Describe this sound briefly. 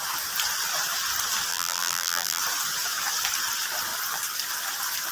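Steady rain falling on the leaves of a large tree and the plants around it: a dense, even hiss that holds without a break.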